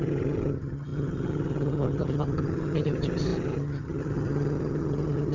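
Royal Enfield 650 parallel-twin motorcycle engine running under way, its note dipping briefly about half a second in and again about three and a half seconds in.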